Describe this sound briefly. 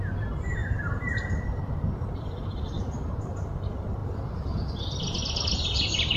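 Birds calling outdoors.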